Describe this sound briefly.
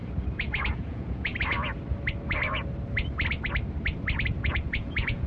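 Rain quail (black-breasted quail) calling.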